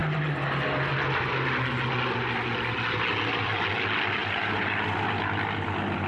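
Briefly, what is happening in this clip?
Propeller-driven aircraft flying past, loud, its engine and propeller note dropping steadily in pitch as it goes by.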